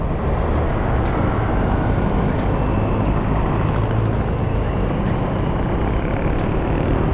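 Motorcycle riding at speed on the road: wind rushing over the microphone over the engine's steady low drone.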